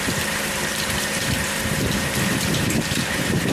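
Tap water running into a concrete sink as soapy hands are rubbed and rinsed under the stream, the splashing getting heavier from about halfway through. A steady hum runs underneath.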